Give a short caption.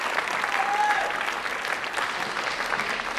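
Audience applause after a dance number.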